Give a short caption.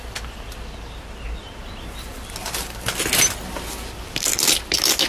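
Flint flake's edge being rubbed with a coarse stone abrader in quick back-and-forth strokes, a rasping scrape.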